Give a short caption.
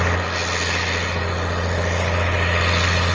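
Big Bud 525/50 four-wheel-drive tractor's Detroit Diesel 16V-92 two-stroke V16 running steadily under heavy load while pulling a wide field cultivator through the soil. It is a deep, continuous diesel drone whose strength swells and dips a little a few times.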